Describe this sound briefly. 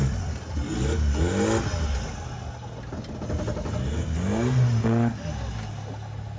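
Suzuki Vitara's swapped-in BMW M47 2.0-litre four-cylinder turbodiesel revved hard in repeated surges as the vehicle claws up a dirt mound.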